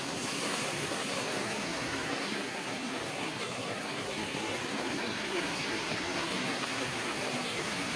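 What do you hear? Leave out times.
Hill stream in flood rushing over boulders: a steady, loud rush of turbulent water.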